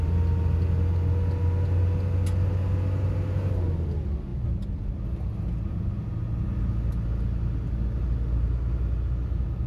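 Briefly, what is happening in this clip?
A car driving on a city road, heard from inside the cabin: a steady low rumble of engine and tyres on the road.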